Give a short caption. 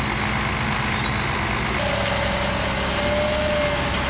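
Heavy diesel earthmoving machinery at work, its engines rumbling and surging unevenly with load.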